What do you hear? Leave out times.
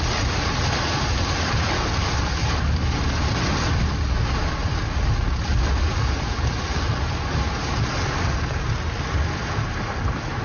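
Torrential rain pouring onto a car's roof and windshield, heard from inside the cabin, over a steady low rumble of wind and tyres on the flooded road.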